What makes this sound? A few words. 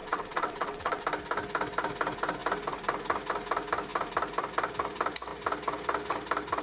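tractor engine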